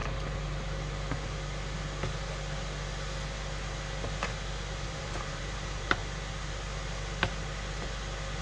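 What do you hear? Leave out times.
Wooden spoon knocking and tapping against a mixing bowl now and then while chicken drumsticks are stirred in barbecue sauce, a dozen or so sharp clicks over a steady background hum.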